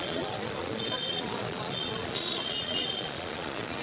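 Crowd of people talking over one another, with road traffic running in the background and a few short high-pitched tones.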